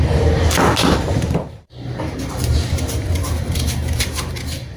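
A kitchen knife scraping seeds and stringy pulp out of squash wedges and cutting into the squash on a cutting board: two sharper knocks about a second in, then a run of quick, light scraping ticks.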